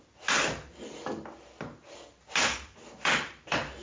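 Metal bench plane shooting end grain on a wooden shooting board: four short, sharp cutting strokes, one about half a second in and three in quick succession in the second half, with fainter sliding sounds between. The sharp iron is taking thin end-grain shavings rather than dust.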